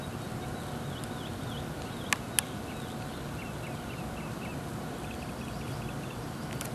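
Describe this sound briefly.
Steady low outdoor rumble with small birds chirping faintly in short repeated notes.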